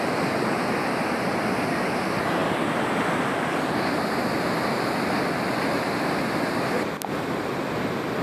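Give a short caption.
Muddy floodwater rushing in a swollen river, a steady, even roar of turbulent water.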